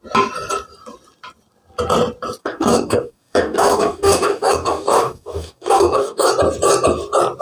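Large tailor's scissors cutting through a coat's fabric: a quick run of snips, the blades clicking and the cloth rasping as they close, with a brief pause about three and a half seconds in, stopping just after nine seconds.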